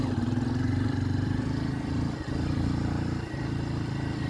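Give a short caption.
Honda XR150L's single-cylinder four-stroke engine running as the motorcycle is ridden.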